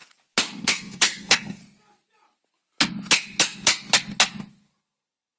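Two bursts of loud, rapid bangs, about three a second: five in the first burst, then after a pause of about a second six more, each burst ringing low beneath the strikes.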